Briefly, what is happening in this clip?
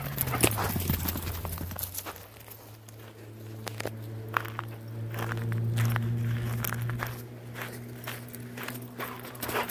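Footsteps crunching on a dry dirt trail, with many short scuffs and crackles of feet on dry ground and brush. Under them a low hum glides up and down in pitch several times.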